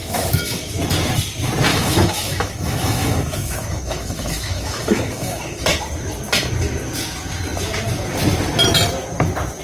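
Tableware during a meal: faint clinks of cutlery against plates and cups, with a few sharp clinks standing out just after the halfway point and near the end.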